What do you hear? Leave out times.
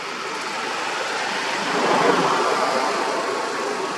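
Motor vehicle passing.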